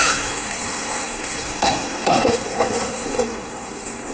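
Raw banana pieces sizzling in an iron kadai, cooking in a sprinkle of water, with a few sharp clinks of metal on the pan about two seconds in.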